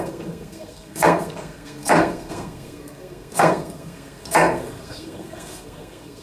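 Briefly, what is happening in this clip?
Chef's knife slicing through carrot and striking a plastic cutting board.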